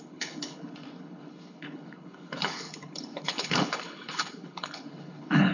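Scattered sharp clicks and taps, coming quickly in a cluster around the middle, then a louder, duller knock near the end.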